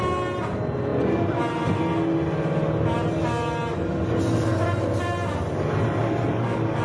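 Live band playing, with trumpet, trombone and saxophone over keyboard and drums. The horns play short phrases that recur about once a second.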